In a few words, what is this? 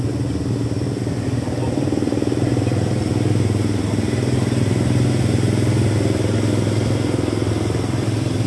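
vehicle engine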